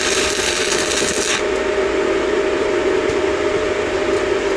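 Stick (MMA) welding arc crackling for about a second and a half as a tack weld is struck on steel, then cutting off sharply. A steady low hum with a faint steady tone continues underneath.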